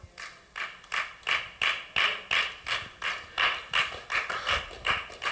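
Hands clapping in a steady rhythm, about three claps a second.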